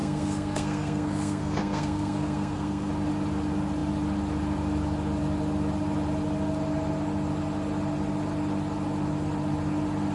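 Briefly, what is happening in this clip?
Bosch Serie 6 front-loading washing machine spinning its drum on a drain-and-spin cycle.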